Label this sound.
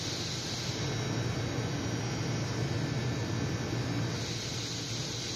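CNC machining center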